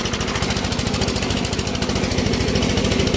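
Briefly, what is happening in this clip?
An engine running steadily with a rapid, even knocking beat, over water gushing from a tube-well pipe into a concrete channel.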